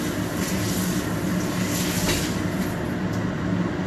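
Steady low hum of a kitchen fan, with water running from the tap into the sink that cuts off about three seconds in, and a few light clatters of a pan in the sink.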